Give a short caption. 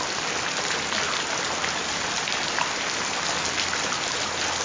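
Heavy rain falling steadily, with a dense, even hiss and countless small drop hits throughout.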